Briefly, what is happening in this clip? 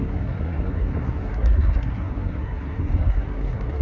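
Steady low rumble of a car's engine and tyres on the road, heard from inside the cabin while driving.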